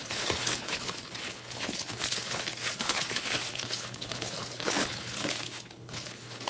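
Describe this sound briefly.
Foil sandwich wrapper crinkling and crackling as it is unwrapped by hand and opened out flat, with a few brief pauses.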